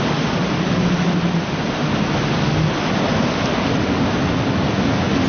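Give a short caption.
Rough surf washing and breaking steadily, with motorboat engines humming and changing pitch as boats pass through the waves, and wind buffeting the microphone.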